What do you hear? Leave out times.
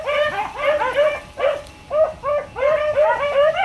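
A pack of hunting hounds baying.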